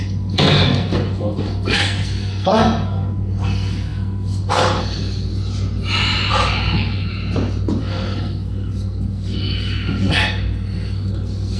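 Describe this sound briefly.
Heavy metal dumbbells knocking as they are handled at a dumbbell rack.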